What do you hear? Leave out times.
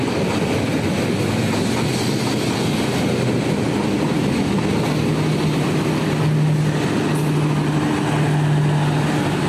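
Carriages of the Jayakarta Premium passenger train running past on the adjacent track: a loud, steady rumble of wheels on rail.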